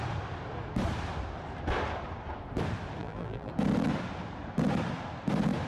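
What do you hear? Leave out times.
Daylight fireworks show: aerial shells bursting overhead in an unbroken run of loud bangs.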